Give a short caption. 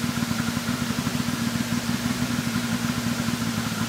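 2003 Arctic Cat 600 EFI snowmobile's two-stroke twin idling steadily and faintly.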